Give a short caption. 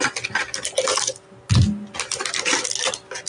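Foil packs of 2016 Panini Absolute football cards being taken from their cardboard box and set down on a wooden table: a run of light clicks and crinkles.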